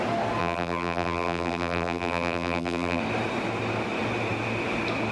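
E233-1000 series electric train standing at the platform with its onboard equipment running: a steady low hum with a thin high whine that grows stronger about half a second in.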